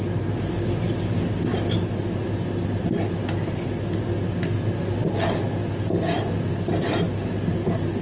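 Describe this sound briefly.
A cleaver slicing raw beef.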